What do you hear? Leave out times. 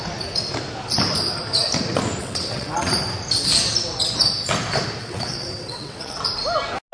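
Indoor basketball game: a ball dribbling on a hardwood court amid players' and spectators' voices in a gym hall.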